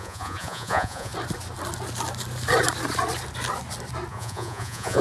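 Dogs panting as they play, with a few short scuffling sounds about a second and two and a half seconds in and a brief louder sound just before the end.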